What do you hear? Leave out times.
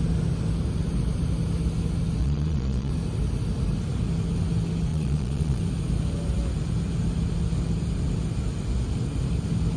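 Cabin noise of an Airbus A380 airliner in flight shortly after takeoff: the four turbofan engines and rushing airflow as a steady low rumble.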